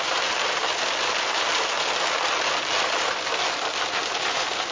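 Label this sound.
rain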